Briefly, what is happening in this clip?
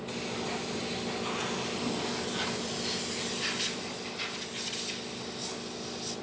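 Land Rover engine idling steadily.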